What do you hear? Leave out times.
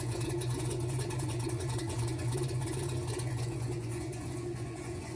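The 5.3-litre all-aluminium L33 V8 idling steadily.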